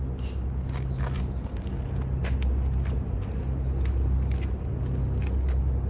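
Loose gravel clicking and crunching in short, irregular ticks as a small hamster scrambles over the stones, over a steady low hum.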